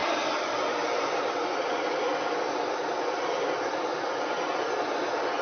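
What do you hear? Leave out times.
Handheld gas blowtorch burning with a steady rushing hiss as its flame heats the aluminium fork bottom to free the threads so the chrome stanchion can be unscrewed.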